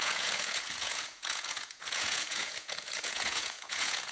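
Thin plastic bag of potatoes crinkling and rustling loudly as it is handled and torn open at one corner.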